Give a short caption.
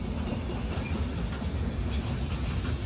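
A class 232 diesel locomotive passes, hauling a long freight train of loaded timber wagons. The steady rumble and clatter of the wagon wheels on the rails carries through, with a few sharp clicks.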